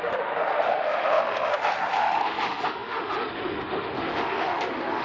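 Blue Angels F/A-18 Hornet jets flying low overhead, a loud, steady jet-engine roar.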